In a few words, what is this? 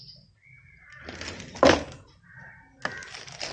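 plastic bag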